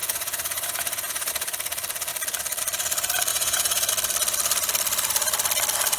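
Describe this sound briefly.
Bing 'Monna' toy steam engine running fast: a rapid, even chuffing with a steady hiss.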